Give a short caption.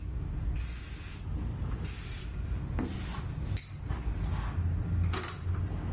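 Hand tools and metal parts clicking, knocking and scraping during motorcycle repair work.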